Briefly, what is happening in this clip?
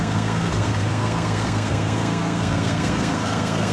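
Off-road vehicle engine running at a steady pitch.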